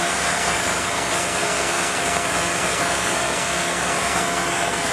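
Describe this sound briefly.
Engine of a remote-controlled tracked crawler running steadily as it moves a modular home section, with a constant high whine over a regular pulsing beat.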